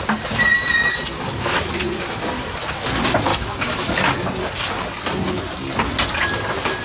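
Young goats feeding on cut grass and leaves in a wooden pen: leaves rustling and a few sharp knocks, with a bird cooing in the background and a brief high chirp about half a second in.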